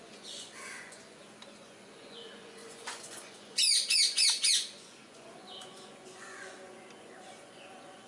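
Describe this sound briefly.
Indian ringneck parakeet calling: scattered chirps and rapid chattering runs.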